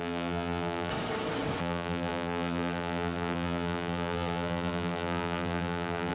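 Automatic band saw roll-cutting machine running, a loud, steady mechanical hum and hiss with a few held tones and no breaks.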